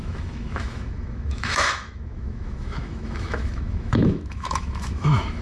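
Scattered clicks and knocks over a steady low rumble, with a short scraping burst about two seconds in and two loud dull thumps a little after four and five seconds in.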